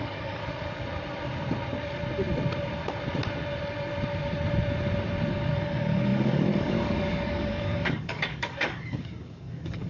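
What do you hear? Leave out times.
Engine-driven machinery running with a steady whine over a low rumble.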